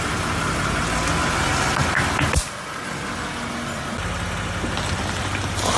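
Four sharp pops in quick succession about one and a half seconds in, as a car tire bursts Tide laundry pods. A car engine then runs low and steady, and near the end there is a crisp crackling as the tire crushes wet floral foam bricks.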